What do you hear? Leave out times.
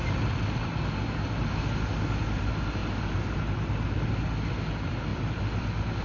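Mini combine harvester working through a rice crop: a steady diesel engine drone.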